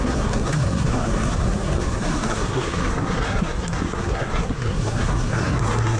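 Mountain bike ridden at speed along a dirt singletrack: tyres rolling over dirt and roots and the bike rattling and knocking over bumps, under a steady rushing noise of wind on the bike-mounted camera.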